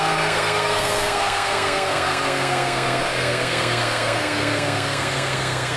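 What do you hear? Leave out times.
Ford Mustang's engine running on a chassis dynamometer. It holds a fairly steady note.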